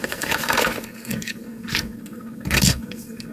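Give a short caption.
Plastic and cardboard toy-car packaging being opened and handled to free a Majorette die-cast car: a long, uneven run of rustling and crackling handling noises.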